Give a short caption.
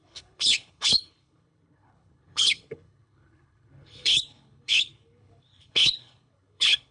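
Javan myna (jalak kebo) calling in full voice.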